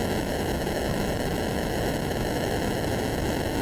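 Loud, harsh static-like noise from a heavily distorted, effects-processed audio track, starting abruptly and holding steady.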